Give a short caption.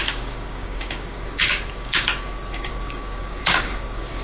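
Computer keyboard keys pressed in short, irregular, faint clicks, as shortcuts are entered while working in 3D software.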